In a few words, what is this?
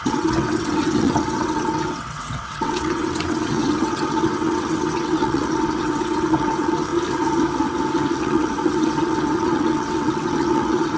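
toothbrush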